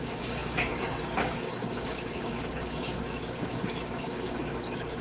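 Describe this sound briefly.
Microwave oven running with a steady hum, heard through computer speakers, with occasional sharp pops and small crackles from the chocolate-covered cherries heating inside.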